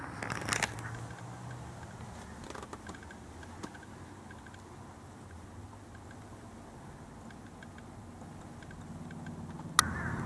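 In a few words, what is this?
car engine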